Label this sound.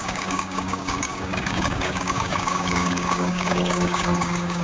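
motor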